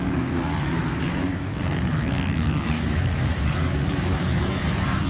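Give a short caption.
Motocross dirt bike engines revving hard on the track, pitch rising and falling as the bikes accelerate, shift and pass.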